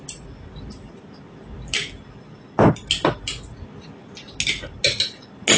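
A metal spoon clinking and scraping against a plate as rice is scooped up, in a handful of short, sharp clinks spread across the last few seconds.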